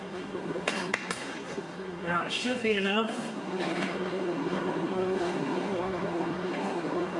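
Light metallic clinks and knocks as tools and metal are handled at a freshly hole-sawn opening in a car's body panel, over a steady low hum. A short voice sound comes about two and a half seconds in.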